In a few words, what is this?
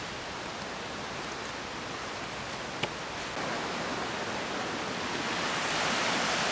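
stream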